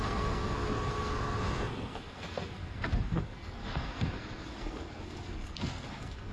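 Boat running fast across open water: a steady outboard engine whine over wind and rushing water. About one and a half seconds in this cuts off abruptly, leaving the stopped boat with water lapping and a few sharp knocks against the hull.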